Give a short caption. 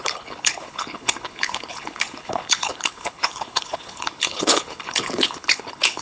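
A person biting and chewing saucy braised meat on the bone, close to a clip-on microphone: irregular wet smacking and chewing, with a few louder bites.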